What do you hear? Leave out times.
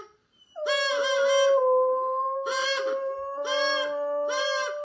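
A hound howling in long held notes while a child blows short repeated notes on a toy harmonica; both are loud and full of overtones.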